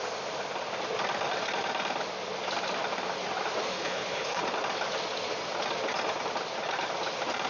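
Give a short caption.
Interior of a Volvo Olympian double-decker bus on the move.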